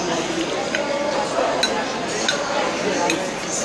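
Forks clinking against ceramic plates about four times, roughly once a second, over a background murmur of voices.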